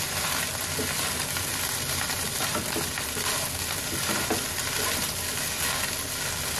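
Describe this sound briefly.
Fried rice with mustard greens sizzling in a non-stick wok as a wooden spatula stirs and turns it over, with steady frying hiss and scattered light scrapes and taps of the spatula on the pan.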